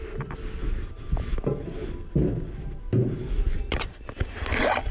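Clutch parts, a lightened flywheel and a clutch disc, being shifted and set down on top of a tool chest: a handful of short knocks and clunks spread through the few seconds, the sharpest one about four seconds in.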